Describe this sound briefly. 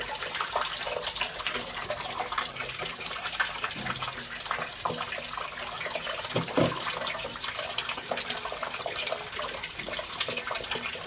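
Water pouring from an open wall tap and splashing on a tiled floor, with wet splashes as a soaked dog's coat is scrubbed.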